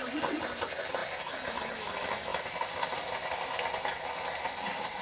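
A gummy bear burning violently in molten potassium chlorate inside a test tube, giving a steady, loud hiss of rapid combustion as the sugar is oxidised.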